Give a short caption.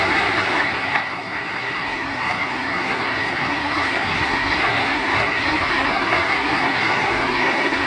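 Heavy six-wheel truck's diesel engine running steadily.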